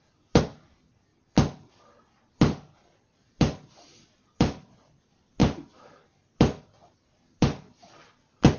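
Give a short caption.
Jabs with MMA gloves worn over gel inner gloves landing on a freestanding punch bag.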